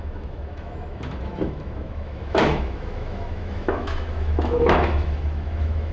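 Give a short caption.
Hands handling a microwave's plastic control panel and its wire connectors: a few sharp plastic knocks and clicks.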